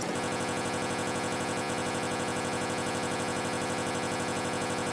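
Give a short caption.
Kitchen tap water running and splashing onto tie-dyed shirts in a sink, rinsing out excess dye.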